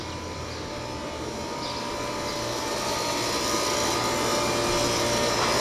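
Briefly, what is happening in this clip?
A train approaching on the railway line: a steady engine drone with a low hum, growing gradually louder.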